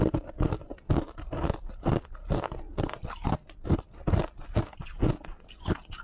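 A person chewing hard ice, a steady run of crisp crunches a couple of times a second, picked up close by a clip-on microphone at the throat.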